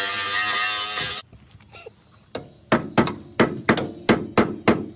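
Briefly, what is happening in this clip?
Cordless angle grinder cutting the sheet-metal lip of a car's rear wheel arch, trimmed so the tyre stops rubbing.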